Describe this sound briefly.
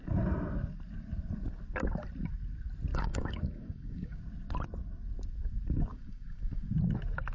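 Water gurgling and bubbling during a freedive, broken by irregular sharp clicks and knocks.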